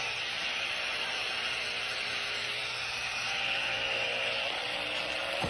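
Makita angle grinder running flat out with a steady high whine while its motor overheats and burns, smoke pouring from the housing. The sound shifts lower near the end.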